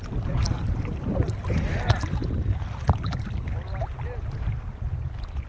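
Choppy sea water sloshing and splashing around a camera held at the water's surface, with scattered sharp splash clicks and wind buffeting the microphone.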